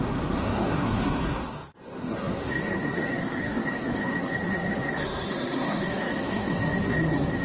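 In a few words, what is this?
subway train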